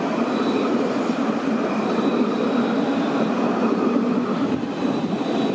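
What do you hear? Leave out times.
Coupled low-floor tram rolling past close by on its track, its steady running noise growing louder as it passes.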